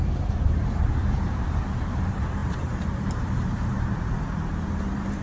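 A motor vehicle's engine running steadily, a low rumble with a hum that comes in about one and a half seconds in, over road traffic noise.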